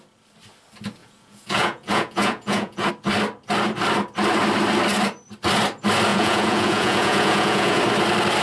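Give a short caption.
Electric power drill turning an old adjustable three-blade hole cutter, boring a drain hole through a wooden floor.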